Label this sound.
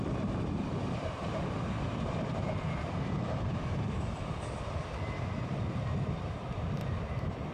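train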